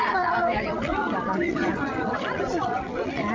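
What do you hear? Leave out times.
Chatter of people's voices in the background, not close enough to make out words.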